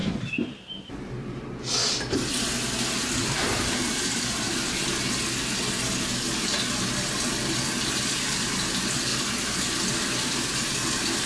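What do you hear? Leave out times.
Water running from a tap into a sink.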